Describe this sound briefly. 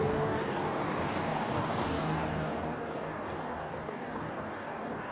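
Road traffic.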